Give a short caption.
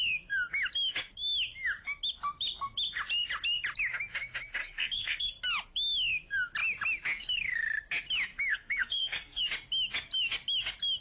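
Giant cowbird (iraúna-grande) calling: a fast, continuous run of sharp clicks and arched, sliding whistled notes.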